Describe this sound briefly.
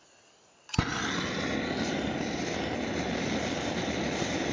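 Splitting kindling.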